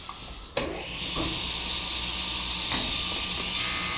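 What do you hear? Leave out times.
Vertical panel saw cutting through a wooden board in two passes.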